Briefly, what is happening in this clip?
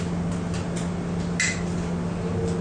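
Steady low hum with a couple of sharp clicks.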